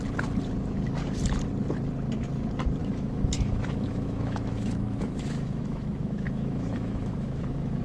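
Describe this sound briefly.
A boat's motor running low and steady at slow speed, with wind on the microphone and occasional light clicks and knocks.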